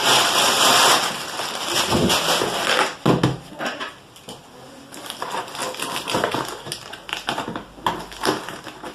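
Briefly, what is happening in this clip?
Taped cardboard box being opened by hand: irregular crackling, scraping and rustling of cardboard and packing tape, with scattered sharp knocks as the flaps are worked open.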